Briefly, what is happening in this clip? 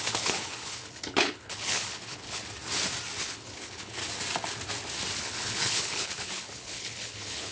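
Plastic parcel wrapping crinkling and rustling as it is pulled and cut away from a box by hand.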